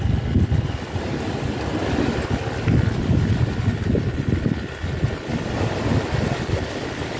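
Strong wind buffeting the microphone in irregular low gusts, over the wash of a rough sea.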